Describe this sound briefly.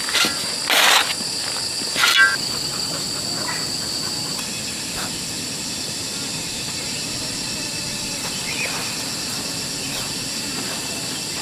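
Steady high chirring of insects, broken by a few sharp knocks of a metal hoe blade striking stony soil.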